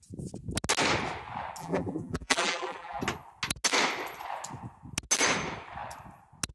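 A string of handgun shots fired one after another at irregular intervals, each a sharp crack with a short echo, with steel plate targets clanging when hit.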